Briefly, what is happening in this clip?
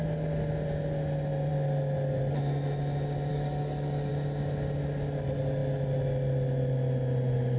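Kawasaki Z1000SX's inline-four engine running at steady revs under way, its pitch drifting slowly.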